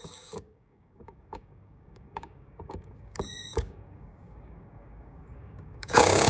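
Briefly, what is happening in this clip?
Clicks, scrapes and knocks from the plastic housing of a Ridgid wet/dry vacuum's motor being handled and worked open.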